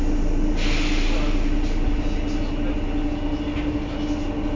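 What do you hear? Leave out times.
Mercedes-Benz Citaro city bus running at a standstill.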